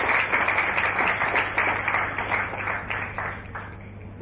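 Audience applauding, a dense patter of many hands clapping that thins out and fades over the last second or so.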